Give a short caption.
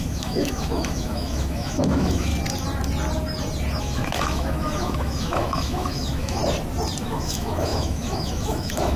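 Plastic and foil candy wrappers crinkling and rustling as they are peeled open by hand.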